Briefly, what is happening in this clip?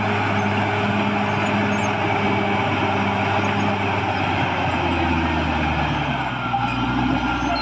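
Caterpillar D6R XL bulldozer's diesel engine running hard as the machine pushes soil with its blade.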